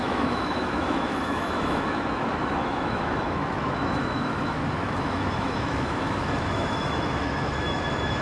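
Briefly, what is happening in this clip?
Steady noise of street traffic: trams and cars rolling past close by, with a faint high steady whine over it.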